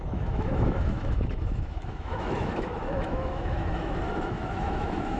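Sur-Ron electric dirt bike being ridden along a dirt trail: wind rush on the microphone and tyre noise, with a faint whine from the electric drive coming in about two seconds in.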